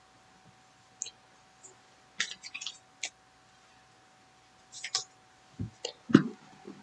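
Baseball cards being handled and shuffled by hand: a scatter of faint clicks and soft taps of card stock, with the loudest tap near the end.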